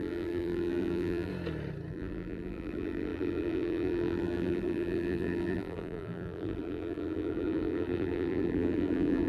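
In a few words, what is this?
ATV engine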